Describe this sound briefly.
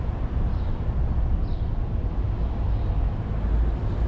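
Car driving along a street: a steady low rumble of engine and tyre noise.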